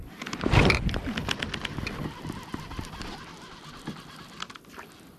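Baitcasting reel casting: the spool whirs with fine rapid clicking as line pays out, loudest as the cast is thrown and fading as the spool slows over about four seconds.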